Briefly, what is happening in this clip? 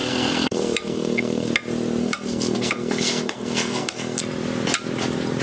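Heavy chopping knife striking a wooden root on a wooden chopping block, hewing off chips: about ten sharp chops at an irregular pace. A steady hum with several fixed tones runs underneath.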